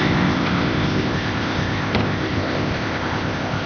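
Steady rush of surf and wind on the microphone at the water's edge, with a single sharp click about two seconds in.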